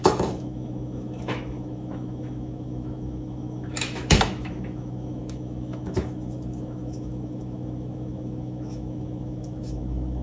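Hands handling a craft egg and small items on a counter: a few light clicks and knocks, the loudest a pair about four seconds in, over a steady low hum.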